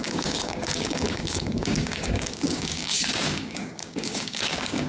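Foil wrapper of a small trading card pack crinkling and tearing as hands work it open, a dense run of sharp crackles with a louder tearing stretch about three seconds in.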